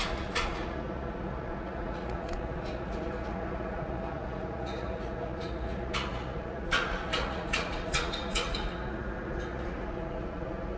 Maribor, Tezno, industrial area - exhaust and workers
Tezno industrial area, no one on the streets here. noisy exhaust on a yellow building, workers on a scaffold. the exhaust produces standing waves, a slight change of position changes the sound at that location too.
(SD702, AT BP4025)